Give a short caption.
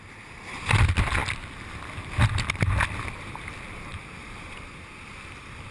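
Ocean surf washing over a Dagger Axiom whitewater kayak as it rides a breaking wave.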